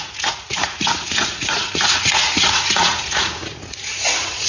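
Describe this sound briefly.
Salt sprinkled over cauliflower steaks in a frying pan.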